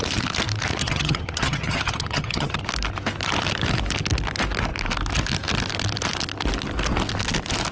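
Crinkling and crackling of a plastic soft-bait package being handled and opened, dense irregular crackles throughout.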